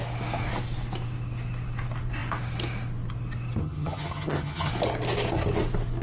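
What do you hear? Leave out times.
A Leaf Metal Draft Football cardboard card box being handled: scattered taps, scrapes and crinkles.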